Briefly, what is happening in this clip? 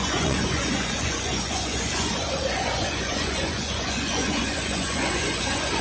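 CNC stone machining centre's spindle working a white stone slab under water coolant jets: a steady hiss of spray mixed with machine noise and a low hum.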